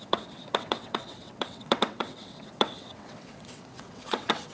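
Chalk writing on a blackboard: a run of sharp, irregular taps and clicks as the chalk strikes the board, with a pause of about a second and a half past the middle before a few more taps.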